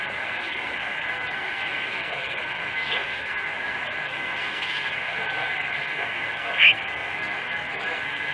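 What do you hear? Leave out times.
Steady electrical hum from a webcam's audio, with two short bird calls over it.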